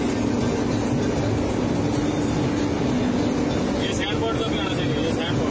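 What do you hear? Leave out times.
Steady drone of a mobile crane's engine and road noise heard inside the cab while driving at highway speed. Early on, a run of about six short, high-pitched tones.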